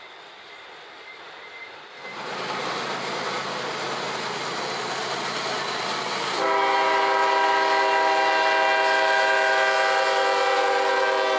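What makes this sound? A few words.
train horn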